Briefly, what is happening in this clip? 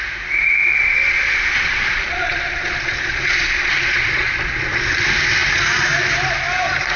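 Ice hockey play heard from behind the goal: skate blades scraping on the ice.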